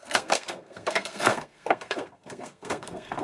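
Clear plastic doll-box packaging crinkling and crackling as it is handled and pulled apart by hand: a quick, irregular run of crackles and clicks.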